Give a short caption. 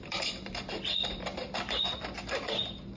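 Scissors snipping through a thin plastic soda bottle.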